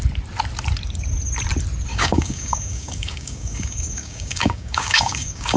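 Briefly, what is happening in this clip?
Soft, wet squelching and irregular small clicks of hands kneading raw skinned frogs with seasoning in a pot, the metal spoon now and then tapping and scraping the rim.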